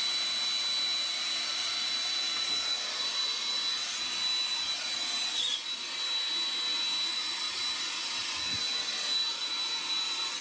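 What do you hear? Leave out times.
Gas soldering torch burning with a steady hiss and a thin, steady high whistle while heating a copper pipe and lead-free brass ball valve to sweat the joint with solder.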